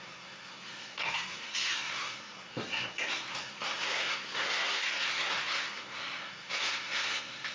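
Rabbit livers frying in butter in a frying pan, sizzling and spitting in uneven surges that start about a second in.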